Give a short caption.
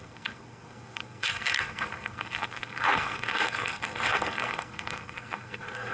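Foil trading-card pack wrapper being torn open and crinkled by hand. A few light clicks and rustles come first.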